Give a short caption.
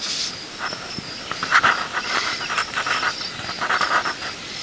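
Rubber eraser rubbing on drawing paper, with scattered short rubs, taps and paper rustles.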